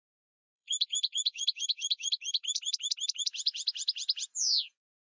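A bird calling: a fast trill of about eight identical chirps a second, starting about half a second in and running for nearly four seconds, ending in one falling note.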